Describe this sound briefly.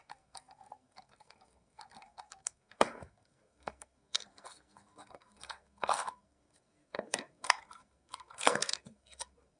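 Plastic housing of a hair dryer being unclipped and pried apart by hand: irregular clicks, snaps and knocks of plastic parts, a dozen or so sharper ones spread through with quieter handling between.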